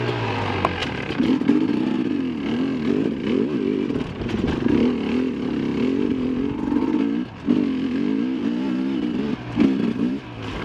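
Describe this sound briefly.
Sherco 300 SE Factory two-stroke enduro motorcycle engine being ridden off-road.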